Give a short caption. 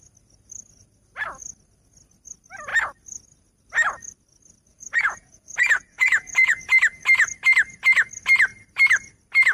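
Grey francolin calling.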